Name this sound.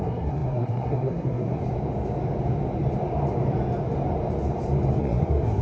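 metro train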